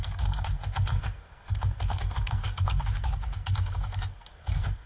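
Typing on a computer keyboard: a run of quick key clicks, with a short pause about one and a half seconds in and a last few keystrokes near the end.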